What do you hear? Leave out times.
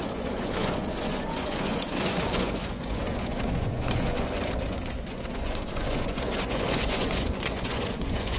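Heavy rain falling steadily and pattering on a hard surface.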